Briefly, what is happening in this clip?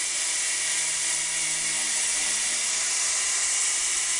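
Electric angle grinder running steadily with a high whine, its disc grinding the protruding screw points flush on a wooden frame and throwing sparks. The pitch wavers slightly as the disc is pressed on and eased off.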